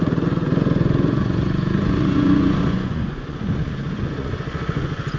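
Motorcycle engine running as the bike is ridden over rough off-road ground. The engine note drops off about halfway through, then builds again.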